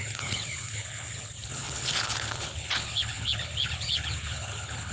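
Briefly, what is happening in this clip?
A bird calling faintly.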